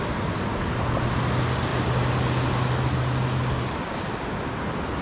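Wind on the microphone over surf on a shallow reef, an even rushing noise. A steady low hum sits underneath from about a second in until nearly four seconds in.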